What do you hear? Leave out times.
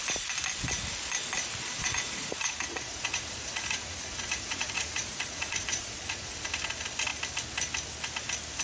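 Rain-O-Mat No. 11 brass ball drive sprinkler running: a rapid, slightly uneven ticking from the ball drive as it turns the nozzle, over the steady hiss of the water jets.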